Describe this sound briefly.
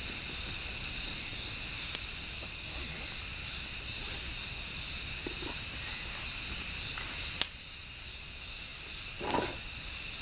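Night insects, crickets or cicadas, keep up a steady high-pitched chorus.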